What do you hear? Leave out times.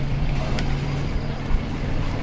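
A steady low motor hum, with an uneven wind rumble buffeting the microphone.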